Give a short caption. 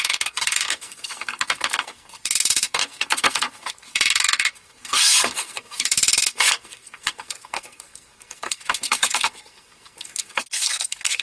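Pine pallet boards knocking and clattering on a wooden workbench as toolbox pieces are handled and fitted into notched joints, in irregular runs of short clicks and knocks with a few heavier thuds.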